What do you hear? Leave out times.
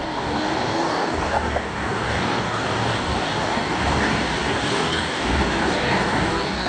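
Electric street trams passing close on street track: wheels rumbling and clattering over the rails, with street traffic in the background.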